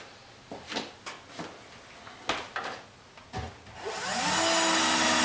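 A few light clicks and knocks, then a power drill spins up and runs steadily for almost two seconds, driving a short sheet-metal screw through a drawer slide into the back of a plywood drawer box.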